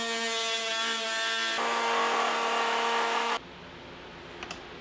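Handheld rotary tool cutting through the plastic case of a lithium battery pack: a steady high whine over a grinding hiss that stops abruptly about three and a half seconds in, leaving only a couple of faint plastic clicks.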